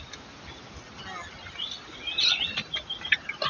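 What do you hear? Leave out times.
Birds chirping, with scattered sharp clicks and cracks throughout.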